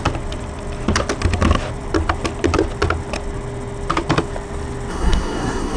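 Computer keyboard being typed on in short bursts of keystrokes with pauses between, the sharpest strokes about two and a half to three seconds in, and a single keystroke a little after five seconds. A faint steady hum sits underneath.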